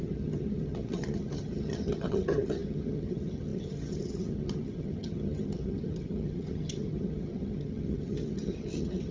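Small handling noises of gluing paper pieces onto a plastic cup with a glue stick: faint rubbing and scattered clicks, with one louder knock about two and a half seconds in, over a steady low hum.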